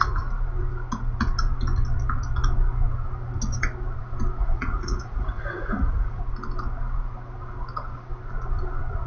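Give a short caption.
Typing on a computer keyboard: irregular, quick key clicks, over a low steady hum.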